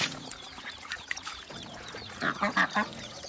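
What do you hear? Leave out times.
A flock of white Pekin ducks quacking in short, scattered calls.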